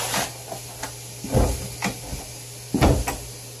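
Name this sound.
lathe parts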